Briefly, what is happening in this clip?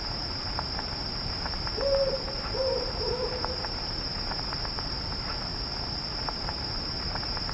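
Night ambience of crickets chirping steadily over a low rumble.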